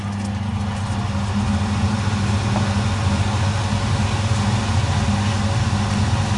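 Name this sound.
boiling caramel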